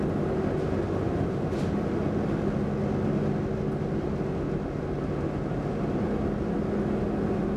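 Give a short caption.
Cabin noise inside an X10 electric commuter train car riding along: a steady rumble with a constant low hum that neither rises nor falls.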